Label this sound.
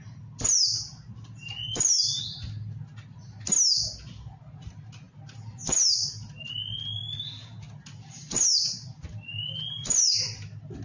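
white-eye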